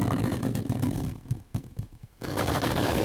Sound effects > Objects / House appliances
Grinding Friction Foley
Scratching a cardboard box with recently cut fingernails at slightly varying intensity and speed that leans toward slow. 18x15.5x9cm shipping cardboard box with some tape and labels. Its content is the packaging of an Audient iD4 audio interface with the interface in it, so quite a heavy little box. The box was in my lap, as I was scratching one of the two biggest surfaces with one hand and holding the recorder with the other. I was sitting on a sofa.